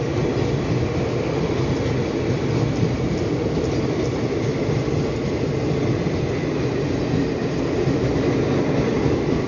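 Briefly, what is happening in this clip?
Indian Railways passenger coaches rolling past at speed, a steady noise of wheels running on the rails.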